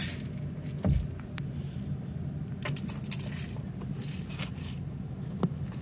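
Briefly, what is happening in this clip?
A pet rabbit moving about at close range: soft scuffs, scrapes and scattered clicks against cardboard and carpet.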